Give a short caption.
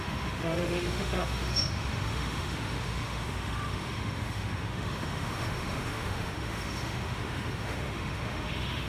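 Busy street traffic with a large diesel dump truck running close by, a continuous low rumble.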